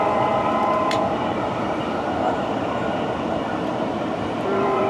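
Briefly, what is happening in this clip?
A Metrolink train's Nathan K5LA five-chime air horn sounding a series of long chord blasts, heard from aboard the train over the steady running rumble of the cars.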